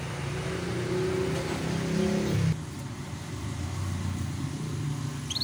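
Low rumble of a motor vehicle engine running, its pitch rising until it cuts off abruptly about halfway through, leaving a lower steady rumble. A canary gives a couple of short chirps near the end.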